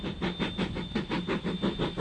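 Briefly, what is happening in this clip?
NZR Ab class 4-6-2 Pacific steam locomotive Ab608 working hard, its rapid, even exhaust beats growing louder.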